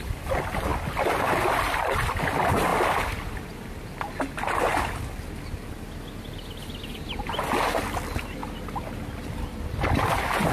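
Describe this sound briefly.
Pond water lapping and splashing against the bank close to the microphone, in four short surges over a steady low wind rumble.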